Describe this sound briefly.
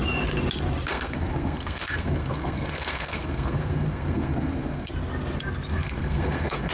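A small hammer taps on slabs of roasted multani mitti (baked fuller's earth clay), knocking the layers loose. The taps come as quick, light, clicky strokes in bursts, over a low steady hum.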